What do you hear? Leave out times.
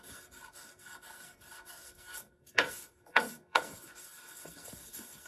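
Hand sanding with coarse sandpaper on a wooden block, rubbed back and forth over the built-up finish of a grand piano's wooden case rim to flatten out low spots before polishing. The steady scratching comes with several bursts of quick, sharper strokes.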